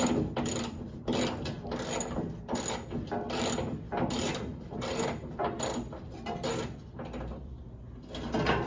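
Hand ratchet wrench clicking in quick back-and-forth strokes, about two a second, working loose crusty, corroded bolts under the rear of a Nissan D21 pickup. The strokes stop about seven seconds in, and one more comes near the end.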